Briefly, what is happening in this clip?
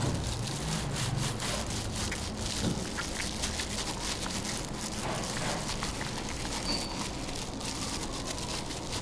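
A steady crackling hiss with a few dull knocks.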